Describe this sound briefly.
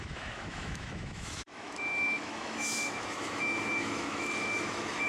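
1998 Dennis Sabre fire engine reversing.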